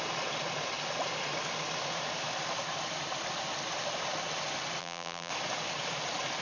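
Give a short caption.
A stream rushing steadily, with a faint tick now and then.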